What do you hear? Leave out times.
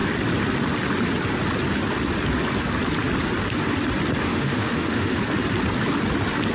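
Flooded woodland creek running high, its water rushing and splashing steadily over a series of small rocky drops.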